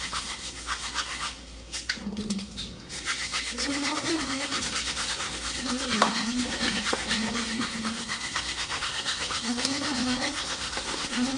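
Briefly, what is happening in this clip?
Hacksaw blade, held by hand without a frame, sawing through crown molding in quick back-and-forth strokes.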